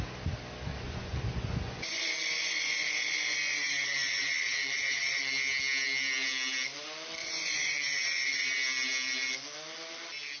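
Angle grinder grinding excess braze off a brazed repair on an old drill's spindle bearing, with a steady high whine that starts about one and a half seconds in. The pitch dips and recovers briefly partway through, and the whine stops near the end.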